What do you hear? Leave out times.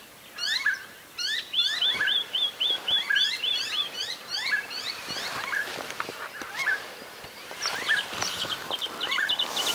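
Dawn chorus of many birds: steady overlapping chirps and whistles.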